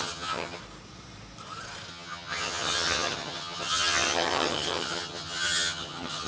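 Radio-controlled monster truck driving on a dirt track: motor and drivetrain running in surges with tyres churning, and scattered knocks from the chassis bumping and landing.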